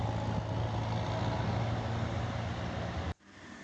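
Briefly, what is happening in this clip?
Heavy diesel dump truck pulling uphill past close by.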